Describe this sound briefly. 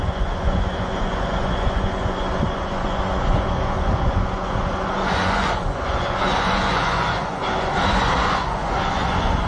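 Diesel engine of a large Volvo wheel loader running steadily under load as the machine creeps up a loading ramp, with a steady whine over the engine note.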